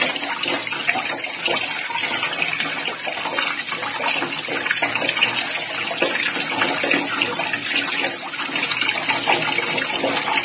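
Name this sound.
water tap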